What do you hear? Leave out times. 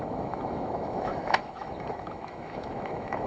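Mountain bike rolling fast down a dirt trail: a steady rush of wind on the helmet camera's microphone and tyres on dirt, with scattered sharp knocks and rattles from the bike over bumps.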